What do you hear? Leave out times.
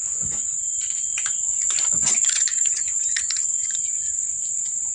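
A steady high-pitched insect drone running throughout, with scattered short crunches and clicks from a cat chewing dry kibble.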